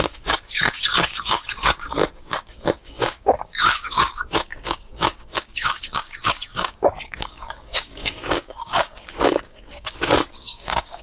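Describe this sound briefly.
Ice being bitten and chewed up close, a dense run of crisp crunches.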